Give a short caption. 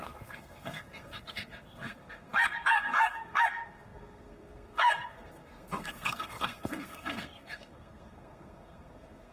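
Small dogs barking in short, high yips while play-fighting.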